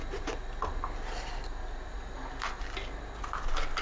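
Knife cutting red peppers, with scattered light clicks and taps of the blade and pepper pieces.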